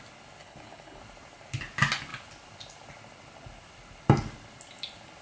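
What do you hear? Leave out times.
Metal spoon stirring tofu cubes through a thick tomato-paste marinade in a ceramic bowl.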